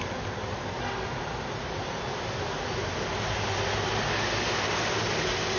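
Steady rushing background noise with a faint low hum, slowly growing louder.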